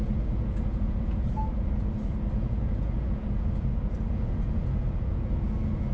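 Scania S500 truck's diesel engine running steadily at cruise, heard inside the cab together with road noise.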